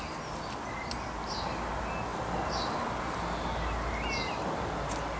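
Small birds chirping in the background: short high chirps repeating about once a second, with a few lower sliding notes, over steady low background noise.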